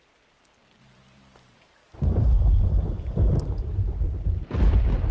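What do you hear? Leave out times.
Thunderstorm.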